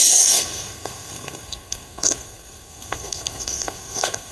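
Handling noise close to the microphone among toys and a fleece blanket: a short hissing rustle at the start, a single sharp tap about two seconds in, then a few light clicks and rustles.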